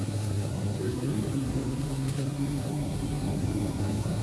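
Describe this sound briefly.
A BMW's engine and road noise heard inside the cabin as the car accelerates along the road.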